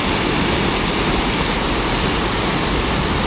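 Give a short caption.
River water rushing over shallow rapids, a steady unbroken noise.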